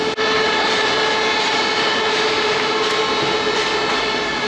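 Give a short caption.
Steady drone of running print-shop machinery.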